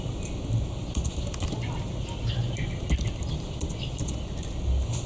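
Computer keyboard typing: irregular key clicks, one louder about a second in, over a low hum.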